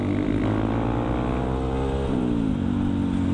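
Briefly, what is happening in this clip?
Yamaha WR155R single-cylinder motorcycle engine heard on board while riding.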